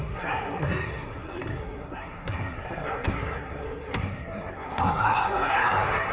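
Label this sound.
basketball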